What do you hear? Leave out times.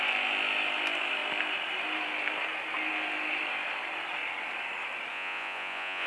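Small electric motor of a New Bright Sea Ray toy radio-controlled boat running with a steady buzzing whirr.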